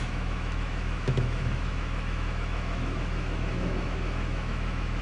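A cordless drill's high whir cuts off right at the start, leaving a steady low mechanical hum with hiss and one short knock about a second in.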